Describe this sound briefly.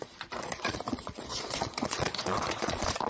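Cardboard and plastic toy packaging being handled and pulled apart: irregular crinkling and rustling with many small taps and clicks.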